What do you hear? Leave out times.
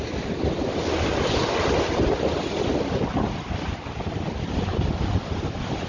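Sea surf breaking against and washing through a rock and concrete-block breakwater.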